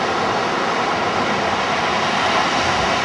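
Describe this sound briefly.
Rough surf breaking and washing up a sandy beach, a steady rushing noise.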